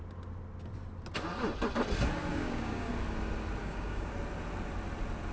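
2009 BMW 328i's N52 straight-six cranked by the starter about one and a half seconds in, catching quickly with a brief flare of revs, then settling into a steady idle. With a new ignition coil fitted, it runs with no misfire.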